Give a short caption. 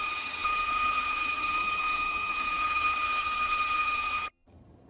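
Shark cordless handheld vacuum running: a steady rush of air under a high motor whine.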